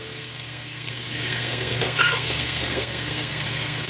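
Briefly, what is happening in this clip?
Pork chops and butter sizzling in a cast iron skillet, a steady frying hiss.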